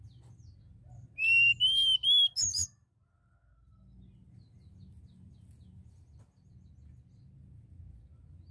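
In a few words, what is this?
flycatcher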